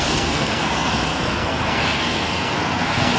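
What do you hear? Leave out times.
Cycle-race team support cars with bikes on their roof racks driving past one after another, with engine and tyre noise and a steady rushing sound throughout.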